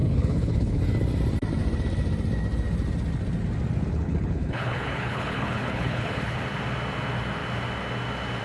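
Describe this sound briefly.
Helicopter turbine and rotor noise from several recordings cut together, the sound changing abruptly at each cut.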